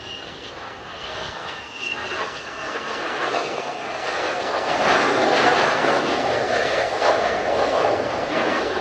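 F-4EJ Kai Phantom II's two J79 turbojets on landing approach, passing low: a high whine that slides slightly lower, under a rushing jet noise that builds to its loudest over several seconds and drops off sharply near the end.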